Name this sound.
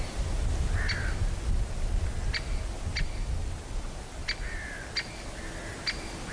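woodpecker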